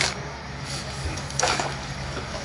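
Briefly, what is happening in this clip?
Small household items and their packaging being handled: a few light clicks and rustles over a steady low hum.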